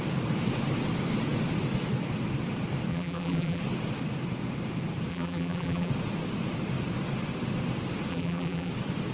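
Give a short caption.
Cabin noise of a Shinkansen bullet train running at about 280 km/h: a steady, rushing rumble.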